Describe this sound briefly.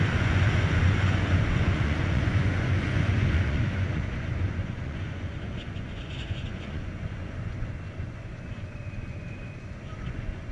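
Wind buffeting the microphone and tyre roar from an electric motorcycle, the Volta BCN Sport, riding along at speed with no engine note.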